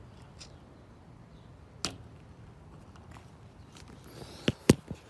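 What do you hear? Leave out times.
Red chalk line string pulled taut and snapped against a sheet of OSB: a light click.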